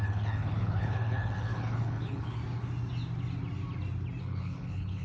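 Chickens clucking faintly over a steady low hum.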